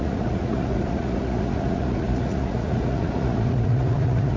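Steady low rumble of a car heard from inside the cabin, with a low engine hum that swells a little about three and a half seconds in.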